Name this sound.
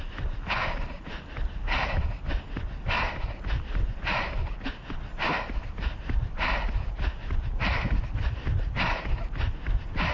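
runner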